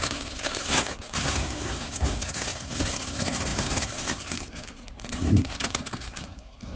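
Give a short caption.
Plastic wrap of a pack of thinly sliced pork belly crinkling and rustling as the slices are shaken out into a frying pan.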